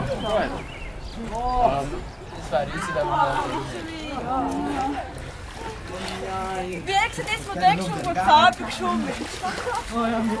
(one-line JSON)
{"title": "Aareschwimmer.innen Ausstieg im Marzilibad", "date": "2011-06-10 15:34:00", "description": "Aareschwimmer.innen, Ausstieg aus dem Fluss im Marzilibad, Temperatur der Aare 16 Grad, Aussentemperatur 21 Grad, Es ist so kalt, dass die Arme und Beine nicht mehr spürbar sind", "latitude": "46.94", "longitude": "7.45", "altitude": "504", "timezone": "Europe/Zurich"}